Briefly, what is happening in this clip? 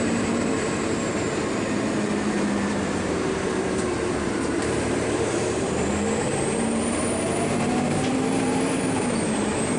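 City bus driving in traffic, heard from inside the cabin: engine and drivetrain hum rising and falling in pitch as it pulls away and slows, over steady road noise.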